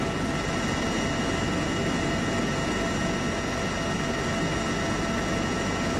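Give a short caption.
Military rotorcraft heard from inside the cabin by the open rear ramp: steady turbine whine over loud rotor and engine noise.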